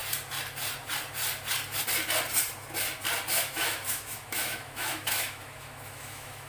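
Hacksaw blade in a homemade PVC-pipe frame cutting through a thick PVC pipe, with quick back-and-forth strokes about three or four a second. The sawing stops about a second and a half before the end.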